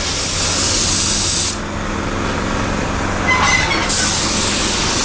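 Air spray gun hissing as it sprays primer, in two passes: the spray stops a little under two seconds in and starts again about two seconds later. A steady low hum runs underneath.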